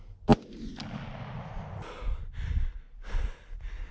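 A single rifle shot fired at a feral hog, one sharp loud crack about half a second in, with a faint click just after it. It is followed by a run of short noisy sounds, about two a second.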